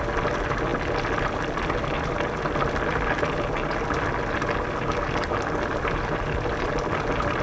Sound effects > Objects / House appliances
Just beans boiling in the stove in a pot. Recorded with Zoom H2.